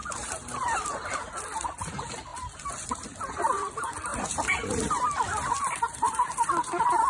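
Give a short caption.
A flock of free-range chickens clucking continuously as they feed.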